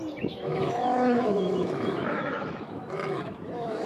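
Two male lions roaring together: long, deep calls that slide down in pitch.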